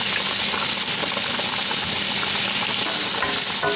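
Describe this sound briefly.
Sliced onions sizzling steadily in hot oil in a cast iron skillet.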